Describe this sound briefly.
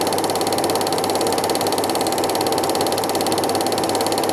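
Cine film projector running: a steady mechanical whirr with a fast, even clatter from the film advance that never changes pace.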